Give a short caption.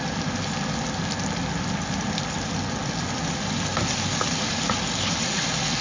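Onions, chillies and baby tomatoes frying and sizzling in a non-stick pan, stirred with a wooden spatula that scrapes lightly now and then.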